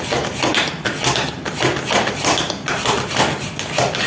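Tarot cards being handled and shuffled on a wooden table: a quiet run of sharp, irregular card clicks and snaps, about four a second.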